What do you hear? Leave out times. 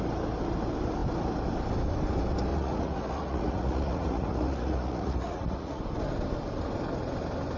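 Four-stroke rental kart engine running at racing speed, heard onboard, a loud steady drone with its pitch shifting slightly.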